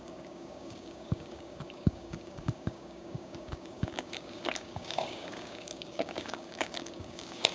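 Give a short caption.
Silicone spatula folding and scraping thick pound cake batter in a glass bowl: irregular soft squelches, with clicks and taps where the spatula knocks against the glass.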